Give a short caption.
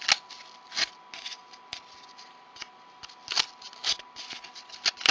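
Threads being dragged through the slits of a cardboard braiding disc, with the cardboard gripped and turned in the hand: irregular scratchy rustles and scrapes, seven or eight louder ones spread through.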